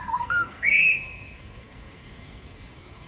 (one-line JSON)
{"title": "Hualong Ln., 埔里鎮桃米里 - Bird calls", "date": "2016-05-04 08:07:00", "description": "Bird sounds, Dogs barking\nZoom H2n MS+XY", "latitude": "23.93", "longitude": "120.90", "timezone": "Asia/Taipei"}